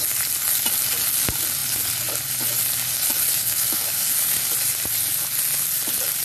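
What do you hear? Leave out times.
Chopped onions with green chillies and whole spices sizzling in hot oil in an iron karahi.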